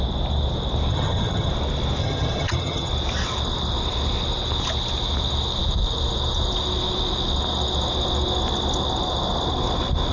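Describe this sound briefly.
Steady chorus of crickets and other insects, a continuous high-pitched trilling, over a low rumble on the microphone.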